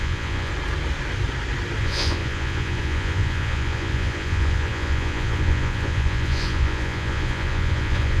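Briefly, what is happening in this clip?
Light clicks and taps of tiny measuring spoons against dye jars and plastic cups as powdered dye is measured out: a few scattered single ticks.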